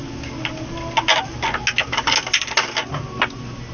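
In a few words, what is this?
clicks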